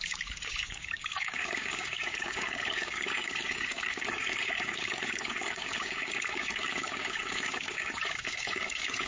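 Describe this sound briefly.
Steady splashing of water pouring from a split-bamboo spout onto stones and over hands rinsing meat in the stream.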